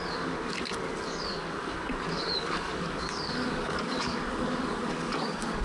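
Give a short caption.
Honeybee colony humming steadily from an open hive, with sharp clicks and scrapes of a metal hive tool prising the wooden frames apart.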